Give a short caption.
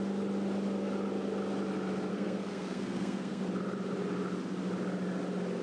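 Motorboat engines running steadily, with a hum that slowly sinks in pitch, over loud churning and rushing wake water.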